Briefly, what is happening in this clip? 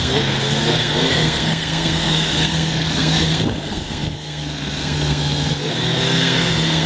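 Yamaha Nytro snowmobile's four-stroke triple engine running under way, its pitch rising and falling with the throttle.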